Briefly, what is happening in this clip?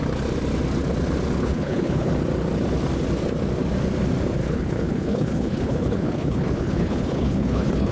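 A B-17's Wright R-1820 Cyclone nine-cylinder radial engines running, heard from inside the fuselage as a loud, steady, throbbing propeller drone.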